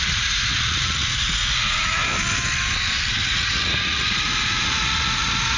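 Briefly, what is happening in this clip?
Zip-line trolley pulleys running along a steel cable: a loud rushing whir with a thin whine that slowly rises in pitch as the rider picks up speed, over heavy wind buffeting the microphone.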